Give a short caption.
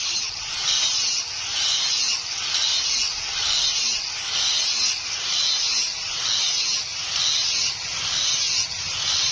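Hand-held angle grinder grinding the flat of a leaf-spring steel kukri blade clamped in a vise.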